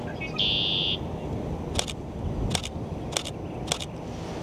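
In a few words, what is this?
red-winged blackbird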